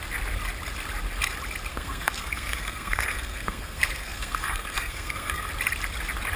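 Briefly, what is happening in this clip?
Water rushing and splashing against the bow of a small paddled boat running down a fast, high river: a faint, steady wash over a low rumble, with a few scattered clicks.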